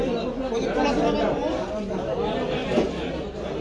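Several people talking over one another: the steady chatter of a busy fish market.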